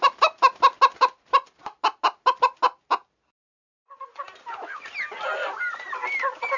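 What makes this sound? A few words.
chicken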